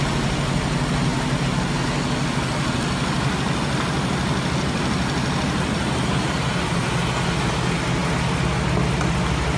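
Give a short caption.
Home-built flywheel machine driven by an electric motor, running steadily with a low hum.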